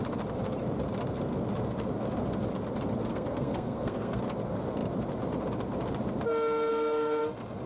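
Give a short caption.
Inside the cab of an Alco WDM-3D diesel locomotive running at speed: steady engine and wheel-on-rail rumble.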